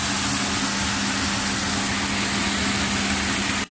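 Vegetables sizzling in a frying pan, with a steady low hum under the hiss; the sound cuts off abruptly near the end.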